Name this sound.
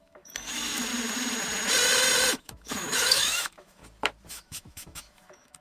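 power drill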